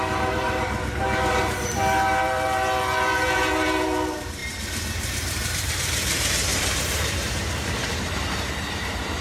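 A train's multi-tone air horn sounds in blasts for the grade crossing over a low locomotive rumble, the last blast long and stopping about four and a half seconds in. Then the train rolls past close by, with loud wheel-on-rail noise.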